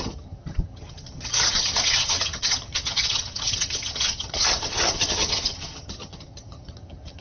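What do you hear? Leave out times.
Wrapper of a 2014 Panini Rookies & Stars football card pack being torn open and crinkled by hand.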